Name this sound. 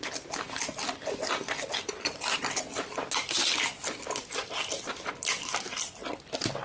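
chewing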